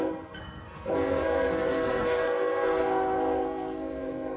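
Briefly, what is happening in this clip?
A Norfolk Southern freight locomotive's multi-note air horn sounds the grade-crossing signal: long, long, short, long. A low locomotive rumble runs under the first blast.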